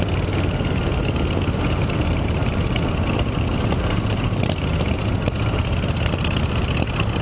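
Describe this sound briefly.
Chopper motorcycle engine running steadily and loudly, mixed with a constant rush of noise.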